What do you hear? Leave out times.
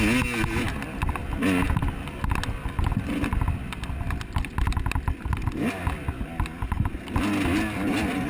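An off-road vehicle's engine revving up and down over rough ground, its pitch rising and falling constantly, with repeated clattering knocks throughout.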